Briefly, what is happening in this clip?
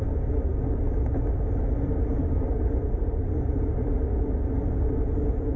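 Wind rushing over the camera microphone of a bicycle ridden at race speed in a criterium, a steady loud rumble with road and tyre noise underneath.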